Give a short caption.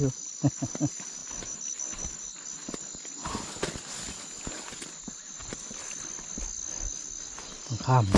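A steady, high-pitched insect chorus in the forest, with scattered light clicks and rustles.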